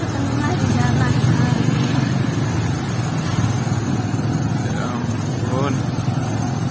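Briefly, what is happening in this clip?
Suzuki motorcycle engine running steadily as it pulls a sidecar becak along a road.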